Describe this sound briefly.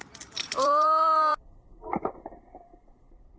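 Small stones clicking against each other as a flat beach stone is handled at a balanced stone stack, with a brief hum from a person's voice in between.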